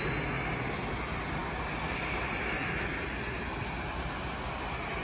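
Steady rushing noise of wind and choppy sea water, with no speech.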